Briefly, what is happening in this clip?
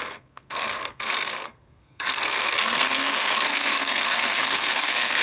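Small electric motor in a model outboard motor whirring as it spins the propeller, with gear noise.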